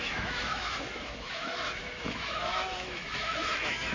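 Skis sliding slowly over packed snow, a steady scraping hiss, with a low rumble of wind on the microphone.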